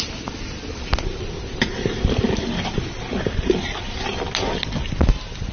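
A metal spoon knocking and clinking against a steaming aluminium pot as the contents are stirred over a wood fire: a few scattered sharp clicks, the loudest near the end.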